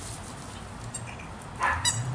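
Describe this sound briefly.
Italian greyhound barking in high-pitched yips during ball play.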